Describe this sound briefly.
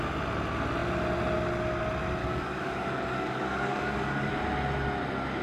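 Kubota tractor's diesel engine running.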